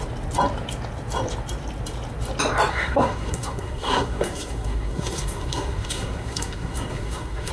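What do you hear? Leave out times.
Jindo dog licking a ceramic plate clean, with small wet tongue clicks and the plate scraping and knocking on the wooden floor a few times as it is nosed about.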